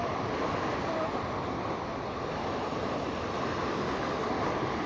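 Steady rushing wash of the Hooghly's spring high tide surging along and breaking against the riverbank, mixed with wind.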